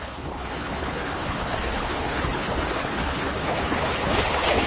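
River water churning and splashing as a crocodile holds a wildebeest in deep water to drown it. The splashing is steady and grows a little louder near the end.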